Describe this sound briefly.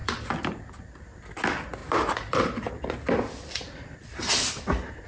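Plastic air-filter cover on a Briggs & Stratton pressure-washer engine being handled and pressed into place, a string of sharp clicks and knocks.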